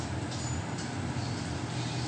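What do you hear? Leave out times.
Steady low drone of a commercial kitchen extractor hood over the cooking station, running continuously, with a few faint clicks of metal utensils.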